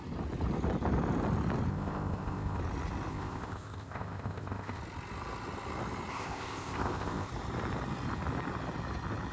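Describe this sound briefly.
JCB backhoe loader's diesel engine working under load while the front bucket pushes soil.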